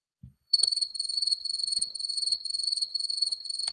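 Cricket chirping: a steady, high, rapidly pulsing trill that starts under a second in and cuts off suddenly just before the end.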